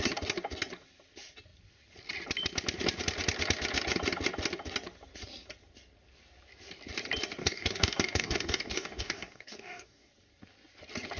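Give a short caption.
Lombardini LAP490 engine on a BCS 2000 walking mower running unevenly on a cold start.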